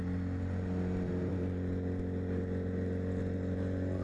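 Sport motorcycle's engine running at steady revs while cruising, one constant drone over a steady haze of road noise.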